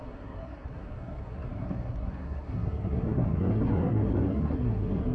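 A train rumbling past, the noise swelling to a peak about three and a half seconds in and then easing off.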